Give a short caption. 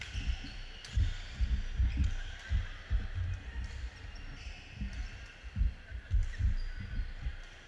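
Badminton doubles rally on a wooden gym floor: rapid, irregular low thuds of players' footsteps, with a few sharp smacks of rackets hitting the shuttlecock and faint shoe squeaks.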